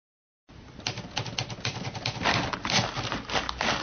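Rapid, irregular clicks and light clinks of kitchenware as a breakfast bowl is handled, starting after a moment of silence.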